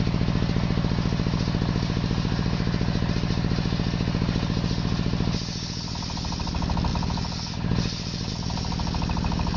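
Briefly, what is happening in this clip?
Large belt-driven circular saw bench ripping a young coconut trunk into beams: a loud, steady machine drone with a bright hiss from the blade in the wood. Its tone shifts several times as the log is fed through.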